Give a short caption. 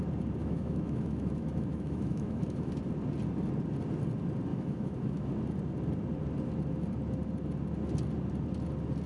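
Cabin noise of an Airbus A320-232 in the climb after takeoff: the steady roar of its IAE V2500 turbofan engines and the airflow, heard at a window seat over the wing, with a steady hum running through it.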